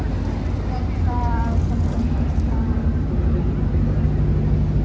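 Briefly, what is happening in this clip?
A motor running steadily with a low hum.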